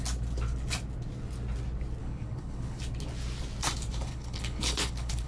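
Light handling of trading cards and their cardboard box: scattered soft clicks and brief rustles, with a sharper click about two-thirds through and a few more near the end.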